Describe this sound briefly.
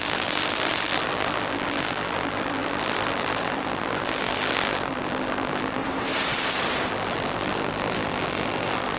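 Honda CBR1000RR's inline-four engine running steadily at cruising speed under loud wind rush.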